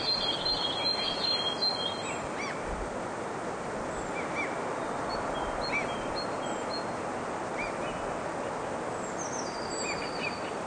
what midnight sounds like
Spring night with brids chirping in the forrest and a waterfall in the background. A little loud on the recording.
birds, night, Spring, waterfall